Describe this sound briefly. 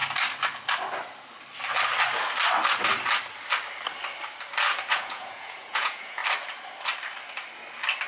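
3x3 Rubik's cube clicking as its plastic layers are turned one-handed: quick irregular runs of sharp clicks with short pauses between them.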